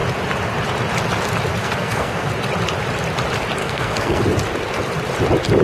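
Steady wind noise on the microphone over open water, with louder buffeting in the last half second.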